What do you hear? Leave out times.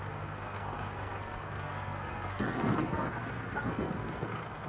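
BMW motorcycle engine droning steadily at freeway speed, mixed with wind and road rumble on a helmet-mounted microphone.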